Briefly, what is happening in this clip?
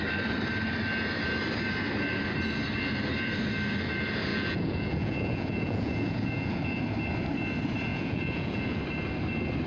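Double-stack intermodal container train passing at speed: a steady, loud rumble and rattle of well cars rolling over the rails, with a thin high ringing tone held over it.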